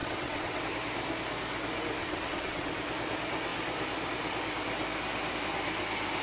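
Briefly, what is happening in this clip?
Log band saw running steadily as it rips a long, dry, hard timber beam lengthwise, a loud, unbroken machine noise.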